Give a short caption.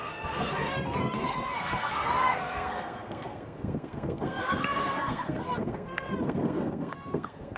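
Raised voices shouting and calling out across an outdoor soccer field during play, in short scattered calls with no clear words, over a steady bed of open-air noise.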